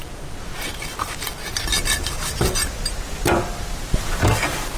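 A large knife cutting the fins off a giant catfish on an aluminium tray: clinks and scrapes of the blade on the metal, with three heavier chopping knocks.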